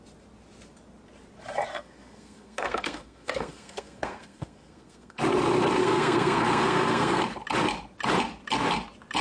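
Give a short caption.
Food processor chopping strawberries: a few knocks and clicks.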